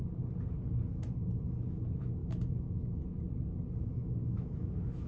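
Steady low hum of a small room's background, with a few faint light ticks, about one and a half and two and a half seconds in.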